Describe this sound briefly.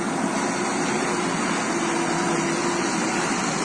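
Steady engine noise of trucks and the ferry at a roll-on/roll-off ramp, with a faint wavering hum.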